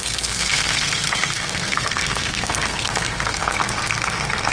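Water poured into a pan of hot oil with fried mustard seeds, curry leaves and green chillies: a sudden hissing sizzle starts, full of fine crackles, and keeps going steadily.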